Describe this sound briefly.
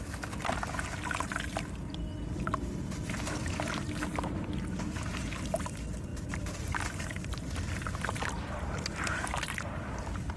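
Soft sand-cement block crumbling in wet hands.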